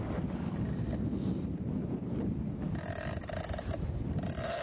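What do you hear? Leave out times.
Big-game fishing reel's drag whining in several short bursts as a bluefin tuna pulls line off against heavy drag, over a constant rumble of wind and water on the microphone.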